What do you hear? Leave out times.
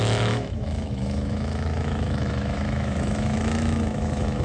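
Lifted mud truck engine revving hard under load as the truck plows through a flooded mud pit, its pitch wavering with the throttle.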